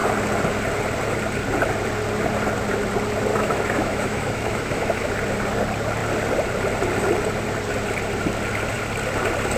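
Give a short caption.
Outboard motor running steadily at trolling speed with a low hum, under water rushing and splashing along the hull of a moving inflatable boat. A few faint knocks sound now and then.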